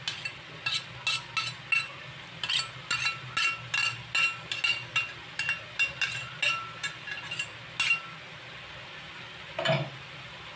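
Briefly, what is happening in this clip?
Spatula stirring a bean-sprout and mushroom stir-fry in a metal wok: quick runs of scraping, tapping strokes on the pan, each with a brief metallic ring, broken by short pauses. A faint frying sizzle sits underneath.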